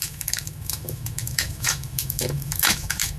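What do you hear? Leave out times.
Foil Pokémon booster pack wrapper being torn open by hand at its crimped seal: irregular crinkling and ripping.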